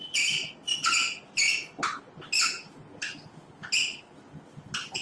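A writing tool squeaking against a board in a run of short, high squeaks, about a dozen separate strokes as the answer is written out.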